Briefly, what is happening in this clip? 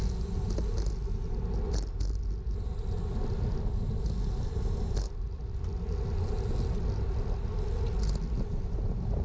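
Steady low wind rumble over a GoPro's microphone on a racing bicycle at speed, with a steady hum and scattered light clicks.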